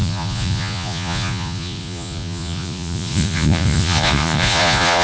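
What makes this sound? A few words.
water splashing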